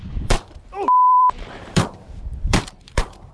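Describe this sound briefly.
A volley of shotgun blasts from several hunters firing at landing Canada geese.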